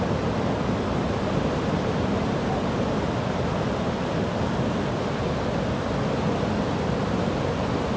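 Fast-flowing floodwater rushing and churning, a steady, unbroken rush of water.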